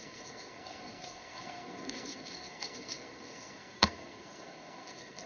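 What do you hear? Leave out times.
Long fingernails scratching through hair against the scalp, dislodging dandruff flakes: runs of quick, crisp scratching strokes, with a few sharper knocks.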